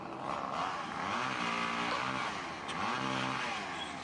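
An engine running, its pitch rising and falling in repeated cycles about every second and a half.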